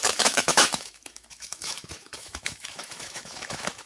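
Packaging being handled and pulled open: a dense crinkling and crackling for about the first second, then lighter, scattered crackles.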